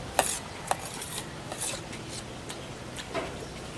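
Eating sounds: irregular crunching and chewing with sharp clicks of utensils against dishes.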